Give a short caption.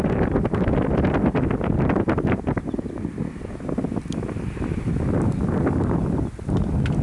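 Wind buffeting the microphone.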